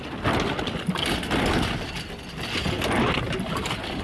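Wind rushing over the microphone aboard a small sailboat, coming in irregular gusts that swell and fade, with a low rumble under it.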